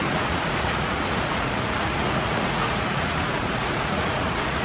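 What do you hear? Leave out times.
Forest insect ambience.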